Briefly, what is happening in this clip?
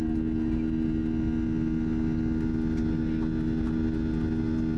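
Jet airliner's engines at takeoff power heard from inside the passenger cabin as the plane climbs out: a loud, steady drone with a strong low hum over rushing noise.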